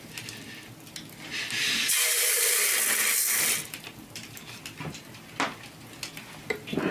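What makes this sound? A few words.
pouring liquid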